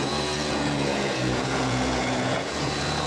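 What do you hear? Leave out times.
Corded electric power saw running steadily as it cuts through rough-sawn wooden wall boards, a motor hum whose pitch wavers slightly under load.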